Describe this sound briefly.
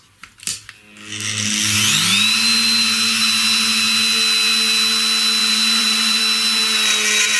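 Small screws being driven by hand into a plastic drainage pipe, with scattered clicks and knocks.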